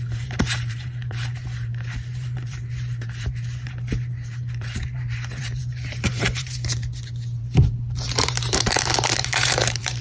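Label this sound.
booster pack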